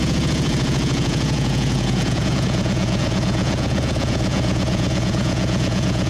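Harley-Davidson V-twin idling steadily just after a hot start, with no clunk from the compensator, whose spring pack now carries an extra spring washer as a shim.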